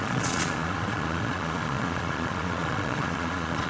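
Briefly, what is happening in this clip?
Heavy diesel engine of a 180-tonne crane running steadily while the crane swings a car body into position. A few brief sharp sounds stand out.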